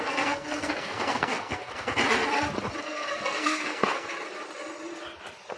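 Specialized Kenevo electric mountain bike clattering down a rough dirt trail: tyres crunching over dirt, roots and rocks, with many quick knocks and rattles from the bike.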